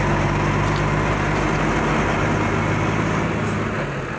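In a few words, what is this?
diesel engine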